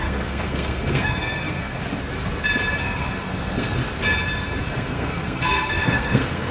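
Vintage steel passenger coaches rolling slowly past on jointed track, with a low rumble and a knock every second or so as the wheels cross the rail joints. Each knock is followed by a short, high-pitched metallic squeal from the running gear.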